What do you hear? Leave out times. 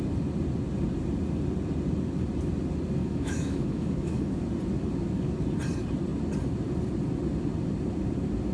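Airbus A320 cabin noise in the climb after takeoff: a steady, loud low roar of engines and airflow, with a few faint clicks.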